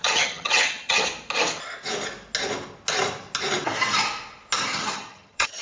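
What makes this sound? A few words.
belt grinder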